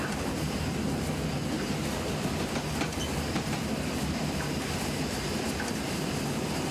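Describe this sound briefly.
Narrow-gauge train of the Harz Brocken Railway running downhill: a steady rumble and clatter of wheels on the rails.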